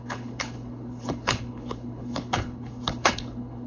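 A deck of tarot cards being shuffled by hand: a string of irregular light card clicks and flicks, thinning out near the end. A steady low hum runs underneath.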